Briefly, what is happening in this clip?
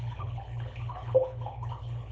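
Water running from a tap and splashing as cupped hands rinse soap lather off a face, with a low pulsing hum underneath.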